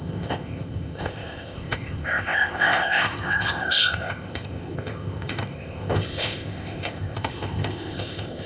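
A rooster crowing once, a drawn-out call about two and a half seconds in that glides down at its end. Around it, a few light clicks of metal parts as the throttle cable is fitted to the motorcycle carburettor.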